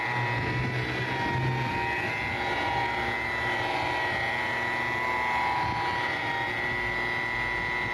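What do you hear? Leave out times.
DeWalt rotary polisher running steadily with its pad pressed on a car's paint: a steady motor whine that wavers slightly in pitch now and then.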